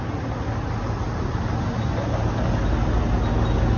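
Steady low rumble of a road vehicle's engine running close by, growing a little louder over the second half.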